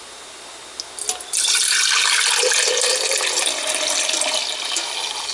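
Red cabbage liquid poured in a steady stream from a metal pot into a glass mason jar, splashing as the jar fills. The pouring starts about a second in.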